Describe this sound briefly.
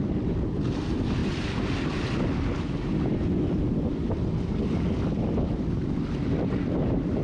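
Jet ski running under way on open water. Heavy wind buffets the microphone over the engine's low drone and the rush of water.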